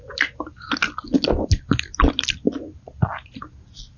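Close-miked biting and chewing of an Okdongja ice cream bar: sharp cracks as teeth break the hard chocolate layer under the white milk coating, with wet chewing and mouth sounds between. The loudest crack comes about a second in.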